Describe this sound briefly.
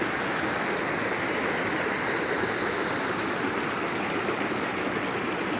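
Steady rush of flowing water from a creek running high after rain, below a reservoir's concrete wall.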